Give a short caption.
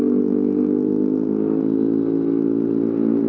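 Yamaha NMAX's 155 cc single-cylinder engine running at a steady throttle through a leaky exhaust.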